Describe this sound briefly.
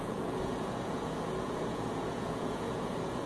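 Steady low cabin noise inside a parked car, even and unbroken, with no distinct knocks or events.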